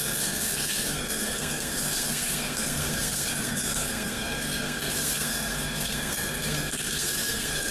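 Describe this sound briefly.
Water from a handheld shower head running steadily over long hair and into a bathtub as the hair is rinsed.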